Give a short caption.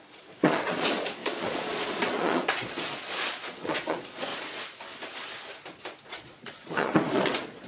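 Scraping, rustling and knocks of a motorcycle lift table and its packaging being handled and unpacked.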